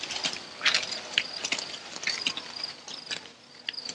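Insects chirping in a steady high trill, with scattered light clicks and ticks.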